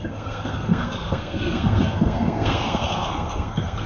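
Oil train of tank cars rolling past, a continuous low rumble of wheels on rail with irregular knocks and rattling.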